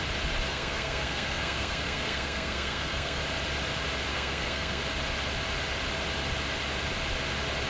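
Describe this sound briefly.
Helicopter in cruising flight heard from inside the cabin: a steady drone of turbine and rotor with rushing airflow noise.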